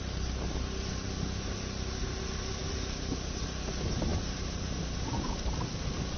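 Motor scooter running steadily while being ridden, with road noise. A short louder rumble comes near the end.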